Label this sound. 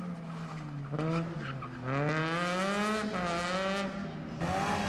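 rally car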